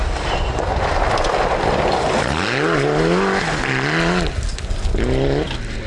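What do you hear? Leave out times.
Rally cars flat out on a gravel stage, engines repeatedly revving up and dropping back with each gear change. In the first part the car is a Mitsubishi Lancer Evolution with its turbocharged four-cylinder.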